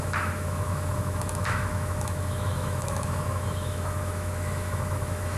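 Steady low background hum, with a few faint mouse clicks in quick pairs as folders are double-clicked open.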